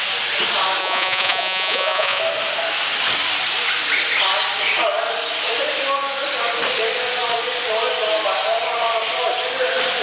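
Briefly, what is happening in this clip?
Radio-controlled 4x4 short-course trucks running on an indoor dirt track, a steady hiss of motors and tyres, with indistinct voices in a large hall.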